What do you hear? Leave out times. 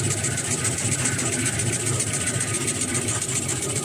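Two-line facial tissue folding machine running steadily at speed: a fast, even mechanical rhythm from its rolls, with a low rumble and a high hiss over it.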